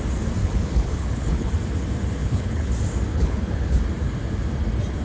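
Francilien Z 50000 electric multiple unit pulling away on the far track: a steady rumble of wheels on rails, with a few faint clicks.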